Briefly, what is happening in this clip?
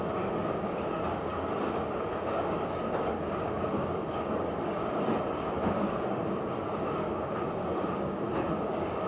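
Tbilisi Metro train running between stations, heard from inside the car: a steady, unbroken rumble and rail noise.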